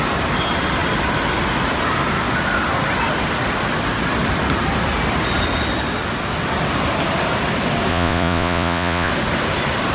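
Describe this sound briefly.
Steady wash of water noise from an indoor water park's pools and water features, with faint children's voices in the background.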